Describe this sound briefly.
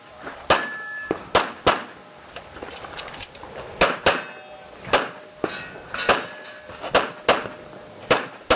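Pistol shots fired in a rapid course of fire, dozens of them, many in quick pairs, with short breaks while the shooter moves between positions. A brief metallic ring follows a few of the shots.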